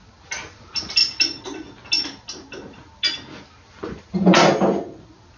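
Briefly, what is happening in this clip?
Steel parts and hand tools clinking and clanking on a metal lathe saddle as they are handled: an irregular string of sharp metallic knocks with a high ring.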